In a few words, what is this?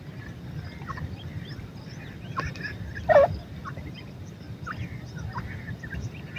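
francolin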